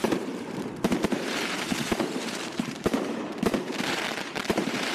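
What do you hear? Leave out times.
Aerial fireworks: multi-shot battery charges of 25–50 mm calibre launching and bursting in a rapid, nearly unbroken stream of bangs.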